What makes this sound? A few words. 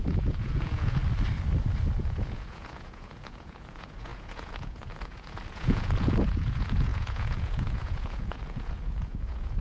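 wind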